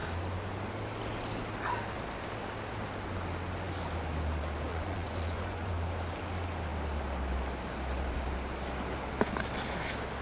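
Shallow, rocky river rushing steadily over stones in a riffle, with a low rumble underneath. A single sharp click about nine seconds in.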